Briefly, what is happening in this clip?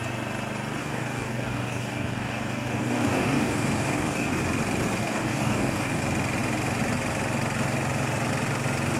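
Small engine of a Marko tiller running steadily, driving a belt-driven snow blower attachment as it clears snow.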